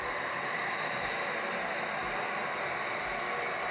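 Window-cleaning robot's vacuum suction fan running steadily, holding the robot to the glass as it wipes its way up the pane: an even hiss with a faint high whine.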